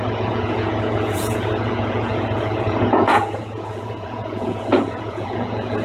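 A Rikon 25-210H jointer/planer's motor and helical cutterhead running without a load, a steady hum. A wooden board knocks twice as it is set on edge against the fence. Near the end the cutterhead starts cutting along the board's edge, and a louder, higher-pitched cutting sound sets in.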